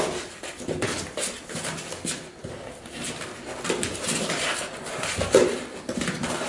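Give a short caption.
American Eskimo puppies pawing and chewing at a cardboard box, making an irregular scratching and scraping of cardboard.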